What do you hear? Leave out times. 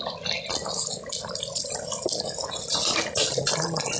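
Curry with fried egg pieces boiling in a wok: a steady bubbling with many small pops.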